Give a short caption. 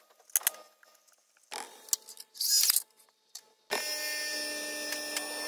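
Sharp cracks of a nailer fired in quick clusters while fixing tongue-and-groove pine boards to the soffit joists.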